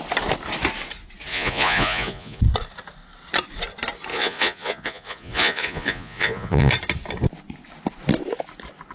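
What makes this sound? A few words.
handling noise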